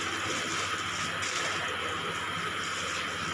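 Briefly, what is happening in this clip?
Black plastic packaging rustling and crinkling as it is cut and pulled off a new backpack, with a few sharper crackles, over a steady hiss.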